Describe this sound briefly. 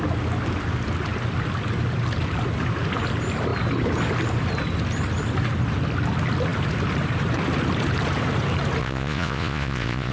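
Steady low drone of the helicopter destroyer Kaga's gas-turbine propulsion as the ship passes offshore, with water lapping irregularly and a few faint high bird chirps.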